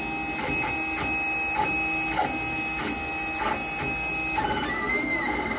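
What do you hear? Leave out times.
Lulzbot TAZ 3 3D printer's stepper motors whining as it prints, moving the print head and bed.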